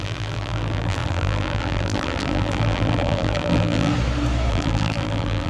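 An engine running steadily, getting a little louder about halfway through, with a couple of sharp metallic clicks.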